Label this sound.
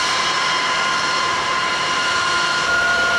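jet engine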